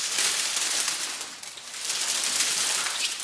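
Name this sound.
plastic film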